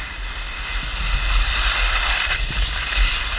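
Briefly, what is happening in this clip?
Skis hissing and scraping over snow on a downhill run, with wind buffeting the microphone.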